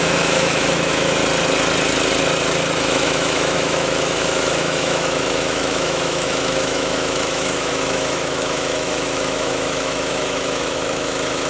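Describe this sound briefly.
Gasoline snowblower engine running steadily while clearing snow, growing gradually fainter as the machine moves away.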